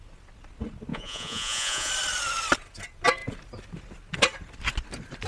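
Cordless drill driving a screw into wood: a motor whine lasting about a second and a half with a falling pitch, cutting off sharply. A few knocks and clicks follow.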